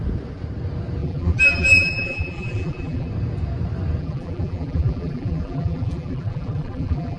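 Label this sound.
whistle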